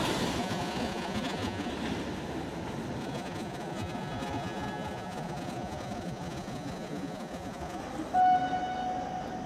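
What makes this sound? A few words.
passing train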